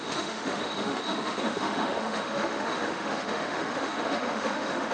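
Formost Uniplast 160 C processing line running, its long perforated roller turning in a stainless trough: a loud, steady mechanical rattle with a faint high-pitched whine.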